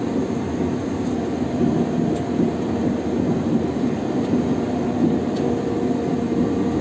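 Locomotive running through a rail tunnel, heard from inside its cab: a steady running rumble of wheels on track and machinery, with a faint steady hum over it.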